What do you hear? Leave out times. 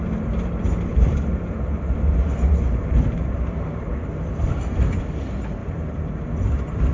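A road vehicle's engine running and its road noise heard from inside the cabin while driving in city traffic: a steady low rumble whose engine note shifts in pitch as the speed changes, with occasional rattles and clicks.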